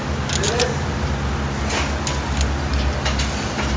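Light metallic clicks and taps of a bearing press's steel adapters and gold T-handle being fitted onto its threaded rod through a bicycle hub, several scattered ticks over a steady low hum.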